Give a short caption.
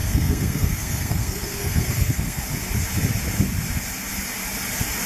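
BR Standard Class 4MT 2-6-0 steam locomotive standing with steam escaping in a steady, loud hiss, over a low rumble, with a few faint knocks.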